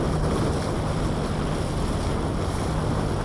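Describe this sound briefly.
Water of a sailing trimaran's bow wave rushing past the hull, with wind buffeting the microphone.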